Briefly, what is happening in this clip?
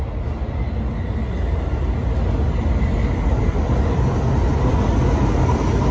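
R32 subway train pulling into the station.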